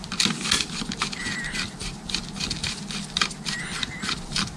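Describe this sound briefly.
Clicks, taps and rustles of hands working with tools, electrical wire and lathe parts.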